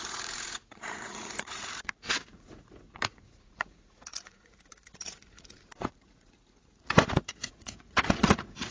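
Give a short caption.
Steel vise parts being worked by hand: scraping and rubbing as the fixed jaw's key is deburred, with scattered sharp clicks and knocks as parts are handled and set down. The sounds come in short separate stretches with a few brief silent gaps between them.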